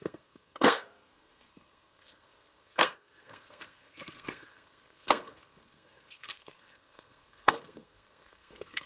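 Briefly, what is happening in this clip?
Firewood being split and handled.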